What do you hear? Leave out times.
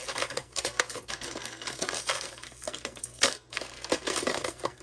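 Costume jewelry clinking and jangling as pieces are rummaged through and handled.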